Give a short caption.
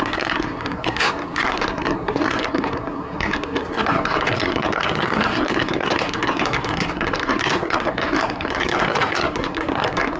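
Clear plastic bag crinkling and crackling in the hands as it is handled and turned over, irregular crackles throughout, over a faint steady low hum.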